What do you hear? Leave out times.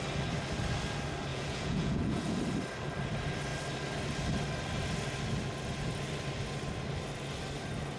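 Kubota 95 diesel engine of a crawler-track rotary tiller running steadily while the tiller churns wet paddy mud, a steady drone that swells louder a few times.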